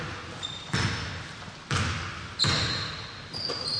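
Basketball being dribbled on a hardwood gym floor, a bounce about once a second, with a few high sneaker squeaks in the second half.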